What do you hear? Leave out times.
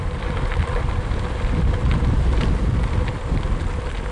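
Bicycle tyres rolling over a gravel road: a steady low rumble scattered with small rattles and crunches, under wind rushing over the microphone.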